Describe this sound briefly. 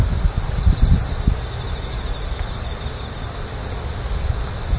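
A steady, high-pitched chorus of insects chirring without a break.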